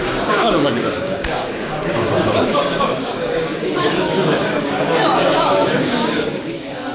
hosingen, nature park house, exhibition
Inside the nature park house at the opening of the permanent nature park exhibition. The sound of the exhibition guests conversation.
Im Naturparkhaus zur Eröffnung der Naturprak Dauerausstellung. Der Klang der Unterhaltungen der Ausstellungsbesucher.
maison du parc - expo